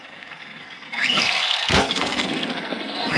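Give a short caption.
Arrma Outcast 4S RC truck's brushless electric motor whining up in pitch with bursts of throttle, several rising whines in a row, over the rush of its tyres on dirt.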